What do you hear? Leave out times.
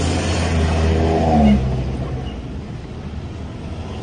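A heavy truck's engine passing close across the front.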